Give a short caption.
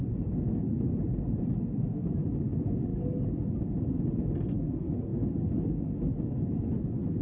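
Jet airliner cabin noise during takeoff and climb-out, heard from a window seat: a steady, loud low roar of engines and rushing air.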